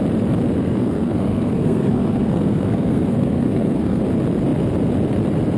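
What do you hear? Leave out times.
Open-cockpit flex-wing microlight trike in cruising flight: a loud, steady drone of its engine and propeller blended with wind rushing over the microphone.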